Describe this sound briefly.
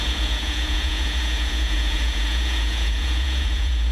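Light aircraft's piston engine and propeller running steadily in flight, heard from a camera mounted under the wing, with heavy wind rumble on the microphone.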